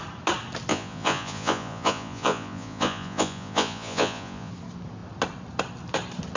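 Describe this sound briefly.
A hatchet chopping glancing strokes down the side of an upright wooden pole, shaving it flat on one face.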